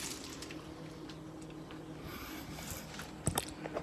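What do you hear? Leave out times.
A steady low hum inside a delivery van's cab.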